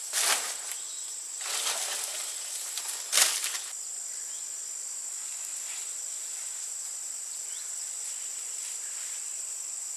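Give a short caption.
Steady high-pitched insect drone, crickets or similar.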